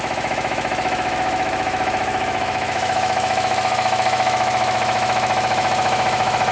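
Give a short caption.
Four-stroke diesel test-bed engine running steadily under a dynamometer load that is being raised, its speed easing from about 1715 to 1650 rpm. A steady high-pitched tone runs through the engine noise.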